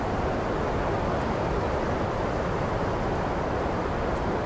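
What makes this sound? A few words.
wind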